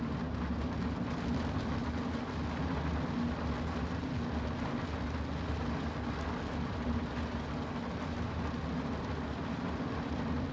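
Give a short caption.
Car driving in the rain: steady road noise and wet-tyre hiss with rain, over a low drone.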